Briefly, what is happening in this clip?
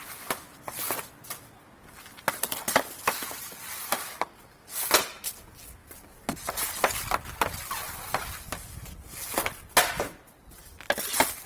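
Ice hockey sticks stickhandling and shooting pucks on a plastic shooting pad: a string of sharp, irregular clacks of blade on puck and blade on pad, with scraping as blades drag across the surface.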